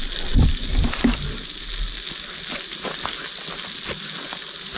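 Chicken fried steak frying in hot oil: a steady sizzle. A few sharp knocks come in the first second and a half.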